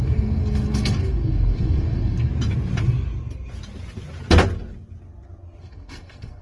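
Tigercat 822 feller buncher's diesel engine heard from inside the cab, its pitch falling as it winds down and fades away. About halfway through comes a single loud clack of the cab door latch opening, followed by faint clicks and rustling.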